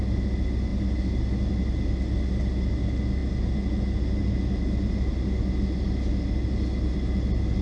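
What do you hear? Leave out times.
Steady low rumble and a thin steady whine of a Boeing 757-200's Rolls-Royce RB211 jet engines idling, heard from inside the passenger cabin while the aircraft is held stationary before takeoff.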